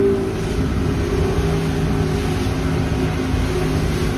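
Speedboat's twin outboard motors running steadily at speed, a continuous engine drone over the rush of wind and churning water; the engine note eases slightly in the middle and strengthens again near the end.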